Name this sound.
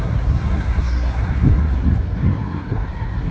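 diesel train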